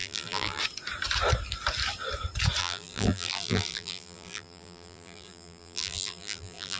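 Crunching and scraping of footsteps and handling on dry, stony ground as a phone camera is carried and set down, with two sharp knocks a little past two and a half seconds in as it comes to rest on the ground, then scattered small clicks.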